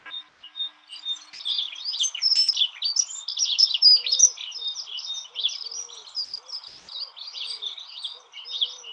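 A crowd of small birds chirping and twittering busily and overlapping, with short low calls repeating underneath, from the soundtrack of a bell-ringing video.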